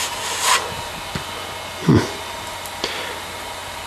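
Fostex D1624 hard-disk recorder running with its cooling fan removed: only a faint steady hum and whine from the unit. A brief rustle at the start, a short noise about two seconds in and a click about three seconds in sound over it.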